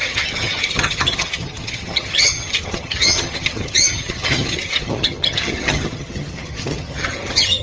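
Java sparrows fluttering and flapping their wings in a small wire cage, with scrabbling and wings brushing the mesh. Several short, high, rising chirps come through, the clearest about two and a half and four seconds in.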